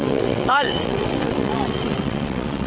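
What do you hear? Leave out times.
Traffic and wind noise heard from a moving bicycle: a dense low rumble of passing vehicles and air on the microphone.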